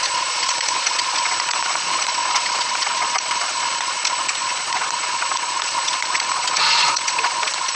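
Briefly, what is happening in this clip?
Heavy rain with a steady hiss and many small ticks of drops.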